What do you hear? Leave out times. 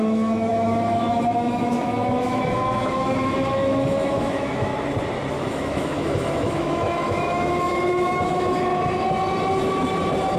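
Old conventional EMU electric local train pulling away: its traction motors whine in several tones that rise steadily in pitch, over wheel rumble and rail clatter.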